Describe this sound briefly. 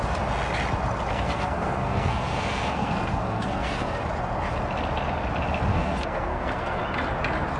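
Steady rushing outdoor background noise with a few faint knocks and clicks as a BMX bike is lifted onto a car roof bike rack and set into its clamp.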